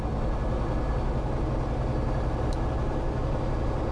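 Peterbilt semi-truck cruising at highway speed: a steady low drone of diesel engine and tyre noise on the road.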